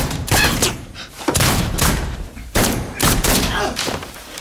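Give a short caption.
Gunfight: a long, irregular run of gunshots, each a sharp crack with a short echo, some coming in quick succession.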